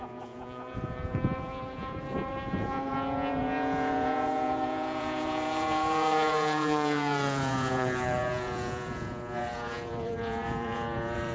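Radio-controlled airplane flying past, its engine and propeller note growing louder to a peak about five and a half seconds in, then dropping in pitch as it passes and moves away.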